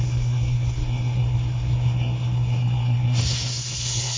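Husky portable tire inflator's compressor running with a steady low hum, struggling as its air chuck is pressed against the tire's valve stem. About three and a half seconds in, a loud hiss of escaping air starts at the chuck and lasts a little over a second.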